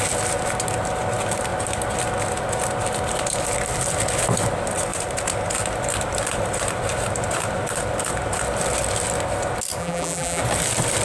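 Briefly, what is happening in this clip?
Thin plastic wrapping crinkling and tearing as it is slit with a snap-off utility knife and pulled open by hand, with scattered short crackles and clicks.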